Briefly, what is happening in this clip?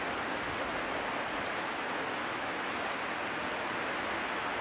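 Horseshoe Falls at Niagara pouring over its crest: a steady, unbroken rush of falling water with no rise or fall.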